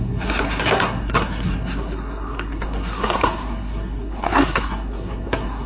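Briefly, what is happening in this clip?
Cardboard Nespresso capsule sleeves and a coffee pod being handled and set down on a table, giving scattered light taps, clicks and rustles over a steady low hum.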